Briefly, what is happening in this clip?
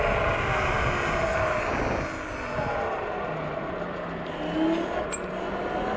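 Dual Pro (Dragon Lightning V2) electric scooter at speed: the whine of its twin motors under heavy wind rush on the microphone. The whine climbs slowly as the scooter speeds up.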